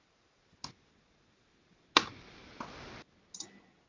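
A few faint, sharp clicks a second or so apart, the loudest about two seconds in, with near silence between them.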